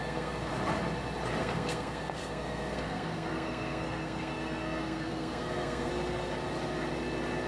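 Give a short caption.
Volvo EC220EL excavator running steadily while its hydraulic elevating cab is raised, with a few short knocks along the way.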